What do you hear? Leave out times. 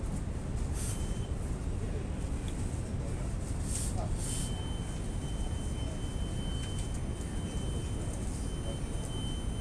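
Graviner Mk6 oil mist detector's alarm buzzer.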